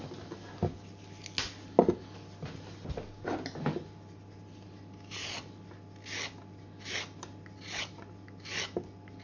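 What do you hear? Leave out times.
A carrot being peeled with a swivel vegetable peeler on a wooden cutting board.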